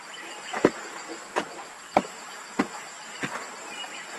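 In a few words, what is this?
wooden pole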